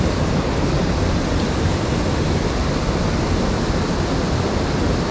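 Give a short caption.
Steady rushing of a clear mountain stream's current running over rocks and boulders.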